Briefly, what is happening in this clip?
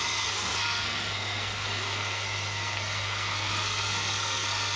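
Small handheld hair dryer running continuously: a steady rush of air over a constant low motor hum, the tone of the rush shifting slightly a few times.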